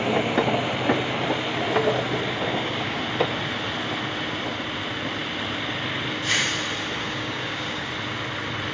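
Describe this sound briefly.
Hi-rail pickup truck rolling along the rails on its rail guide wheels.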